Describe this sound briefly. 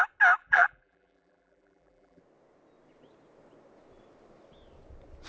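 A turkey call run close by.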